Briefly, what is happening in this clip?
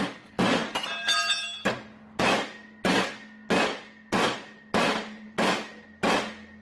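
Sledgehammer blows on a 3/8-inch stainless steel rod clamped in a bench vise, bending it over to 90 degrees.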